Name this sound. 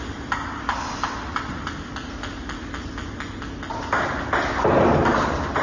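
table tennis ball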